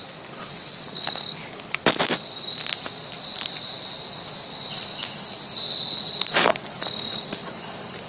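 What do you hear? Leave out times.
Steady high-pitched drone of insects, with a few sharp cracks like twigs snapping or steps in dry brush.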